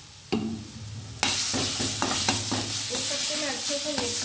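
A little water poured into a hot pan of masala paste and spices frying in oil: a sudden loud sizzle starts about one and a half seconds in and keeps going while a spoon stirs. A single knock of the spoon on the pan comes just before.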